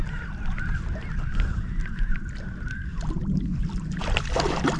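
Spinning reel being cranked to bring in a hooked fish, giving a wavering whir with small clicks. Water splashes near the end as the fish is drawn up to the bank.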